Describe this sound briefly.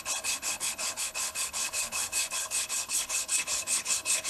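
Sandpaper rubbed by hand over a painted drill part in quick, even back-and-forth strokes, sanding off the old paint. Its loudness shifts a few times.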